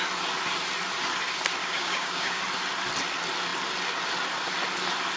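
Steady wind and road noise of a moving vehicle, with a low steady hum under it and a few faint ticks.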